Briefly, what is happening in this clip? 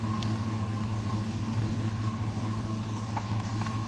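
Full-size SUV's engine idling as it backs a boat trailer slowly down a gravel ramp: a steady low hum with a thin steady whine above it, growing slightly quieter as the vehicle moves away.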